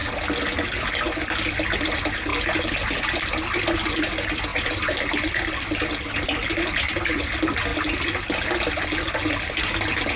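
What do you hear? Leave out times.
Water running and splashing steadily into a koi tub, an even trickling and splashing with fine crackle.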